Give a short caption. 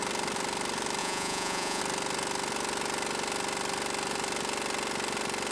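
Pneumatic air hammer hammering continuously on the rusted-in upper control arm bushing.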